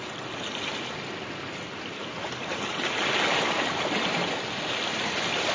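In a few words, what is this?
rushing noise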